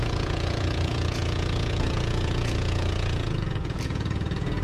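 Motor of a bangka outrigger fishing boat running steadily, under a hiss of wind and water; its note shifts a little about three and a half seconds in.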